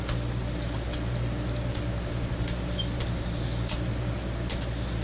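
A steady low electrical hum with a few faint, scattered clicks and ticks: small mouth and handling noises while jelly beans are chewed.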